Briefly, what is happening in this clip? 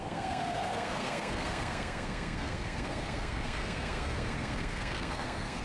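Two express trains crossing on a double line. First the wheels of a passing train clatter steadily.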